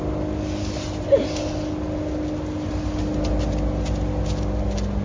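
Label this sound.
knocks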